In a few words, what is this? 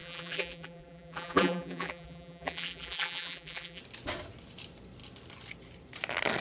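plastic packaging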